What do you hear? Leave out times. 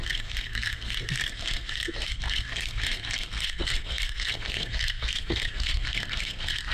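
Spinning reel cranked fast on the retrieve of a micro jig.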